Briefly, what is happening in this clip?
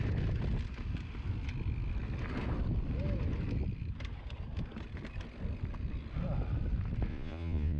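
Mountain bike descending a dirt singletrack: wind buffeting the microphone and tyres rolling over the trail, with frequent short rattles and knocks from the bike over bumps.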